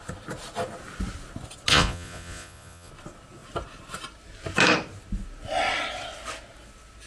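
Wooden raising blocks handled under a laser engraver's legs, with two sharp wooden knocks about three seconds apart, the first about two seconds in. A brief scraping rub follows, with small clicks and taps throughout.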